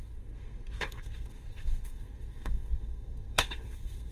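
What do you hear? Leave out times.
Scattered small clicks and taps of a pry tool working the CPU fan connectors and heatsink inside an opened ASUS ROG Zephyrus G14 laptop, over a steady low hum.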